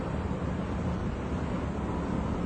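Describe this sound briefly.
Wind noise on the microphone over the wash of sea water, with a steady low hum like a boat engine running.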